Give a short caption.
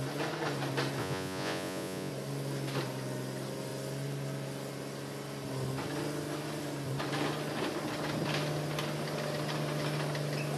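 Hitachi Zaxis 200-5G excavator's diesel engine running under working load, its pitch and loudness rising and falling as the machine digs and moves, with scattered knocks from the bucket and tracks working the soil and brush.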